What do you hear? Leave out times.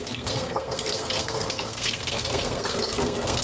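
Tap water running into a kitchen sink.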